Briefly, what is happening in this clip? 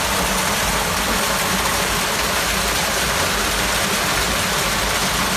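Small waterfall splashing down a narrow cleft between boulders: a steady rush of falling water.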